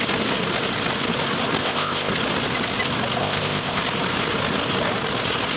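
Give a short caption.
Shop machinery running steadily, with wooden stakes clattering and knocking as they are handled and stacked.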